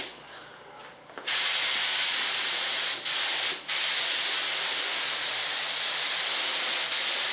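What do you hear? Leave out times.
Compressed-air spray gun with a gravity-feed cup hissing steadily. It is set to high air pressure for a super fine mist and is laying down a mist coat of water-based PVA mold release.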